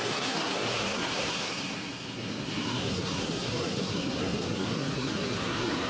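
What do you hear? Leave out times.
Large ocean waves breaking on the shore.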